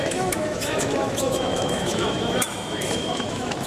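Fencers' footwork on the piste during a foil bout: repeated sharp stamps and taps with short shoe squeaks, in the echo of a large hall, over a hum of background voices.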